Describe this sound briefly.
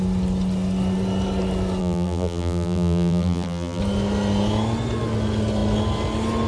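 Engine of a Spartan tracked armoured vehicle running steadily.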